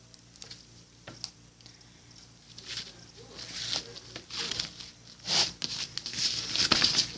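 Pale yellow slime being stretched and then squeezed and folded in the hands, making irregular squishing and popping noises. It is faint with a few clicks at first, then gets busier and louder from about two and a half seconds in.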